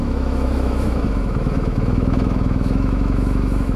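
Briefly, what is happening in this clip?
BMW GS Adventure motorcycle engine running under way, heard from the rider's seat with wind noise, its note shifting up and down with the throttle.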